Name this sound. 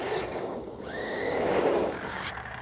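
RC truck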